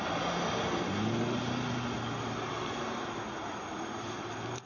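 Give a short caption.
City road traffic dominated by heavy diesel engines, heard in several short shots with abrupt cuts between them; the engine notes rise as vehicles accelerate.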